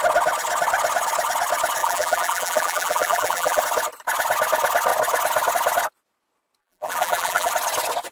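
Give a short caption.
Wood being sanded.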